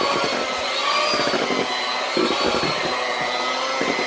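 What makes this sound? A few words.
hand mixer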